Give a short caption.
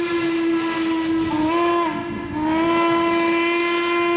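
Steam locomotive whistle of C&O 2-6-6-2 #1309 blowing several short and long blasts over loud hissing steam venting around the locomotive's running gear.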